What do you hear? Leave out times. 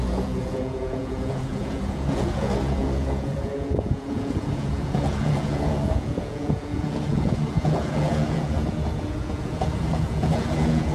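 InterCity 125 high-speed train with Class 43 diesel power cars 43315 and 43309 rolling past with its Mk3 coaches: a steady diesel engine drone over the rumble of the wheels on the rails.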